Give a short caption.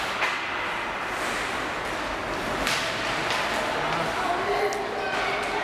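Ice hockey play in an indoor rink: sticks and puck clacking and thudding against the ice and boards, with players and onlookers calling and shouting in drawn-out cries that echo around the hall.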